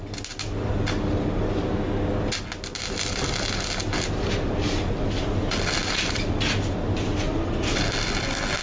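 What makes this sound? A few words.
arc welder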